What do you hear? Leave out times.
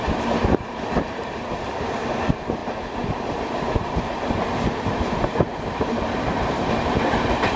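Passenger train running along the track, a steady rumble with wheels clattering over rail joints.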